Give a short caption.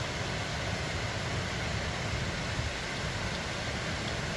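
Steady rain.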